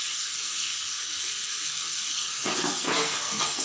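Masala-coated fish slices shallow-frying in oil in a pan, a steady sizzling hiss. Late on, a few short scrapes and knocks from the pan being handled.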